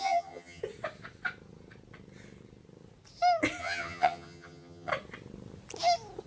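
Tabby cat purring steadily and breaking into three short meows: one about half a second in, a louder one around the middle, and one near the end.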